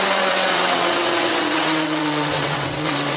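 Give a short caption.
Onboard sound of a 2-litre sports sedan race car's engine at racing speed.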